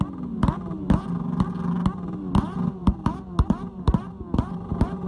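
Several sport motorcycle engines run flat out against their rev limiters while their rear tyres spin on the spot in a burnout. There are irregular sharp exhaust bangs, about three a second, over a steady engine note, and other engines rev up and fall back.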